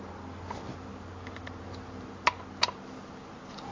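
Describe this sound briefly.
Scattered small clicks and ticks of screws and a screwdriver being worked into the back of a tachometer's chrome metal housing, over a low steady hum.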